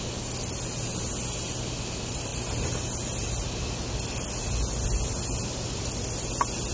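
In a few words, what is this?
insect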